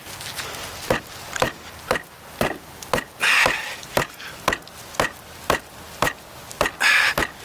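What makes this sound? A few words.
stake pounding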